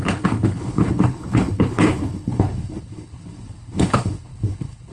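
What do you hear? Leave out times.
Screwdriver driving the screws of a football helmet's facemask hardware, with irregular clicks and knocks of tool and helmet shell on a tabletop.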